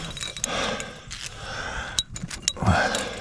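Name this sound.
climber breathing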